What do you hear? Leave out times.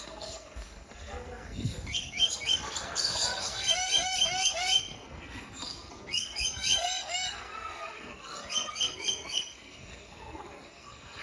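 Parrots calling.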